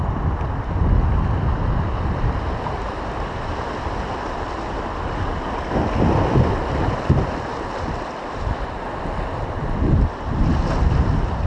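Rushing water of a shallow river riffle around a kayak running through it, with wind buffeting the microphone in low rumbles.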